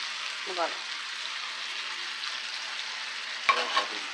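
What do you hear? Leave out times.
Long beans, bell peppers and mushrooms sizzling in a frying pan while being stirred and turned with a spatula, with a couple of sharp clicks.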